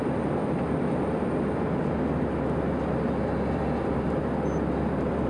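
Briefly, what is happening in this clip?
Steady cabin noise inside an Airbus A319 in flight: the even rush of airflow and jet engine drone.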